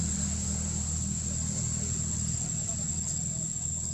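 Outdoor ambience: a continuous high-pitched insect drone over a steady low rumble, with faint voices in the background.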